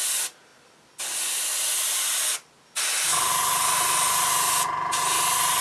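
Airbrush spraying metallic paint with a steady hiss, cut off twice briefly as the trigger is let go. About three seconds in, the airbrush compressor's motor starts and keeps running with a steady hum and whine under the spray.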